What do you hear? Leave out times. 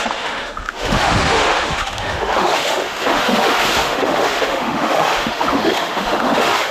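Wind buffeting the microphone over water washing in the rocky shallows, a rough, fluctuating rush.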